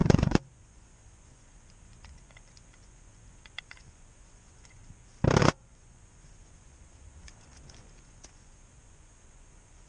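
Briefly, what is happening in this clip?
Small metal clicks and taps from handling automatic-transmission valve body parts on a workbench.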